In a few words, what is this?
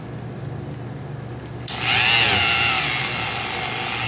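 rotary tool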